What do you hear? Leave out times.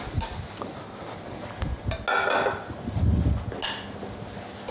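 Kitchenware being handled during plating: a few scattered clinks and knocks of a pan and plates.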